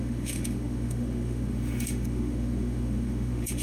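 A few faint, brief clicks and rustles from small plastic toy-car parts being handled and fitted onto a plastic rod, in three short clusters over a steady low hum.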